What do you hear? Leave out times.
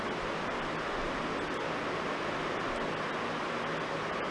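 Steady background noise: an even hiss with a faint low hum underneath, with a few brief soft bumps.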